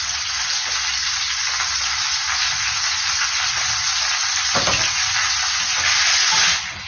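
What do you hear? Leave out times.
Baby mustard greens dropped into hot oil in a wok, setting off a loud, steady sizzle that starts at once.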